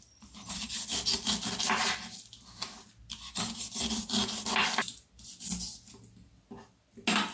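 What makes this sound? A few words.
knife cutting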